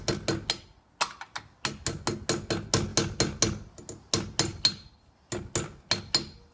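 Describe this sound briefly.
A mallet tapping a new dust cap onto a rear wheel hub.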